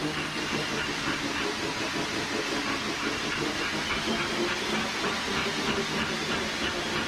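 Dog-powered slat mill running under a galloping dog: a steady clattering hiss of the rolling slats, with a fast even rhythm of ticks.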